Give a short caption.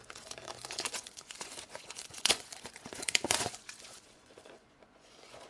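Packaging of a Yu-Gi-Oh trading card box crinkling and tearing as the box is unwrapped and opened by hand, in a string of sharp crackles with a few louder rips.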